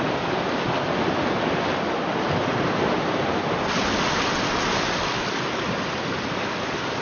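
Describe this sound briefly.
Steady rush of river water running over rapids.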